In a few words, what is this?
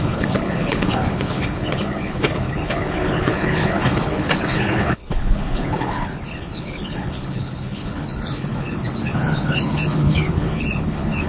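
photocards, birds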